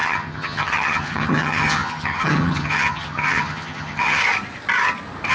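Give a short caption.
Sectional garage door moving in its tracks.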